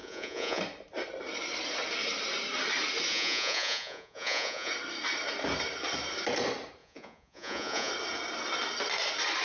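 A food dish being pushed across a tiled floor by a puppy's nose: continuous scraping and clattering in stretches with short breaks, and a few sharp knocks, the loudest a little after halfway.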